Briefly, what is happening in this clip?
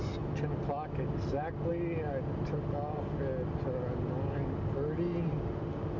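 Steady engine and road noise heard inside a vehicle cabin at highway speed, with a wavering, voice-like higher sound coming and going over it.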